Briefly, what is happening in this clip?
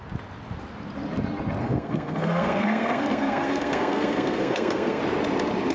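A small motorised track car on a 7½-inch gauge miniature railway pulling away. Its motor rises in pitch as it gathers speed, with its wheels clicking over the rail joints.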